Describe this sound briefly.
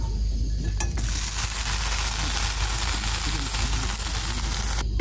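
Slice of buttered bread frying in a pan on a portable gas stove: a few light clicks of tongs against the pan.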